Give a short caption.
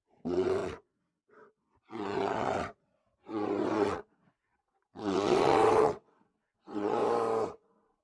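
Grizzly bear roaring.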